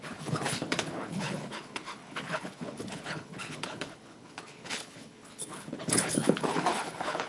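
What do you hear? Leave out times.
A puppy and a chihuahua play-fighting: irregular scuffling with short, excited dog vocalizations.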